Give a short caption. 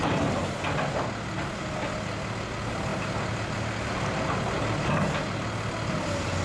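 Caterpillar 350L hydraulic excavator's diesel engine running steadily under load while it breaks out concrete pavement, with scattered clunks and scrapes of concrete slabs against the bucket.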